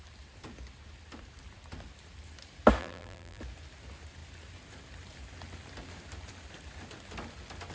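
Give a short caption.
Steady rain falling on wet woodland.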